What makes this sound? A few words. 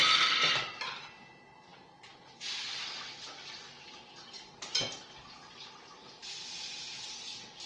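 water tap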